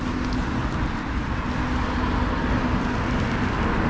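Steady outdoor background noise: a low rumble with a faint, wavering hum and no distinct events.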